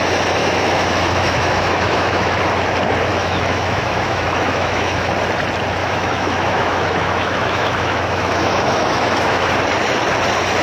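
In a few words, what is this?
sea waves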